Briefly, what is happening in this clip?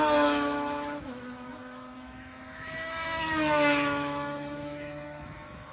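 Race cars passing at speed one after another, about seven loud pass-bys. Each engine note rises as the car approaches and drops in pitch as it goes past.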